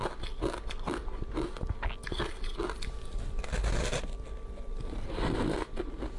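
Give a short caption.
Crunchy foam block ice, thickly coated in matcha powder, being bitten and chewed: a dense run of sharp crackling crunches as the ice breaks between the teeth.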